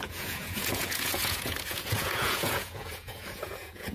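Plastic packaging crinkling and rustling as new reed cages are taken out of their box, with scattered light clicks; the rustling dies down after about three seconds.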